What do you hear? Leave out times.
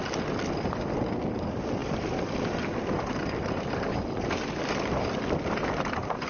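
Wind buffeting the microphone of a mountain bike descending fast on a dirt and leaf-covered trail, mixed with tyre rumble and rattling from the bike.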